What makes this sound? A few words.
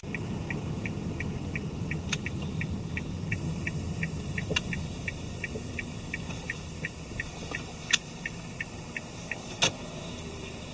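turn signal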